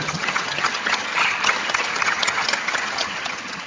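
Audience applauding, a dense patter of clapping that slowly fades toward the end.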